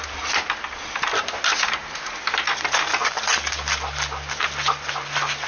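Irregular light taps and scuffs of footsteps on dirt and gravel, from a person in plastic slip-on sandals and a dog walking away, over a faint steady low hum.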